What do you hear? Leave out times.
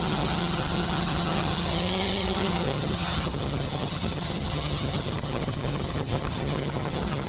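Yuneec Typhoon H hexacopter's motors and propellers humming steadily.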